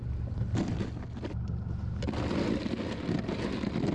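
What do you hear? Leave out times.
Ice cubes clattering and shifting in a cooler as a large fish is laid on them, over a steady low rumble.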